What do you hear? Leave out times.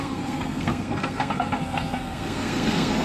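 JCB 3DX backhoe loader's diesel engine idling steadily.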